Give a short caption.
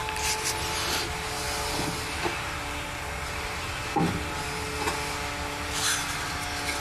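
Handling noise: a part rubbed and scraped against the car's sheet-metal body by hand.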